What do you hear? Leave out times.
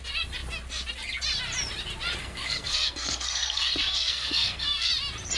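A mixed flock of aviary finches, zebra finches among them, keeping up a dense chatter of many overlapping short, high chirps, with wings fluttering and sharp little clicks as birds fly and land among the perches.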